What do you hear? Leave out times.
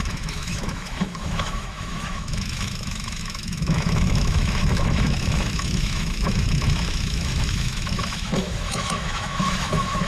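Riding an electric mountain bike over rough ground: wind rumbling on the microphone, with sharp knocks and rattles from the bike over bumps.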